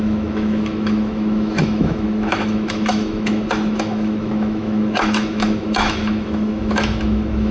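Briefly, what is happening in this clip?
Irregular metal clinks and taps of steel transmission parts being worked by hand on the auxiliary section of an Eaton 13-speed gearbox, as a part is worked at on its shaft that is not wanting to come off.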